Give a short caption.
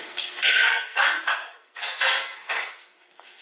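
Kitchen dishes and utensils clattering: a run of separate knocks and clinks as bowls and utensils are handled.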